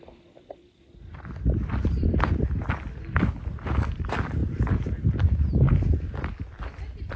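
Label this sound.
footsteps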